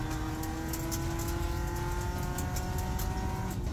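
Subaru Impreza GC8's flat-four engine accelerating, its note climbing slowly and then dropping away near the end as the throttle eases, heard from inside the cabin. Under it runs a heavy rumble of tyres on gravel with scattered sharp ticks from the loose surface.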